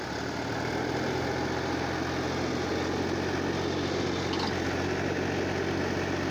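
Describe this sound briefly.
Diesel tractor engine working under load while towing a broken-down tractor through loose dirt.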